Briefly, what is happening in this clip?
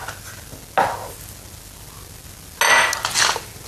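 Two soft knocks as whole fish are turned over on a plate.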